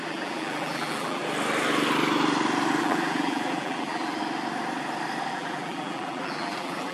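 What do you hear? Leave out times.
Steady road traffic noise.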